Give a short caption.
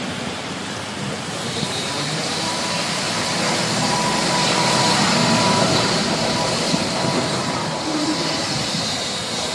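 Traffic on a rain-wet city street: vehicle engines, a bus among them, running slowly in a queue, over a steady hiss of wet road and rain.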